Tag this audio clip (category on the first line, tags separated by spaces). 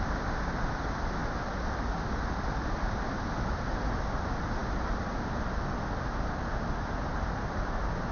Soundscapes > Nature
phenological-recording soundscape sound-installation alice-holt-forest weather-data field-recording data-to-sound artistic-intervention nature natural-soundscape raspberry-pi Dendrophone modified-soundscape